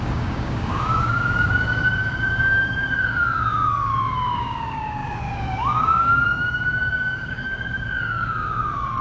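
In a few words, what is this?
siren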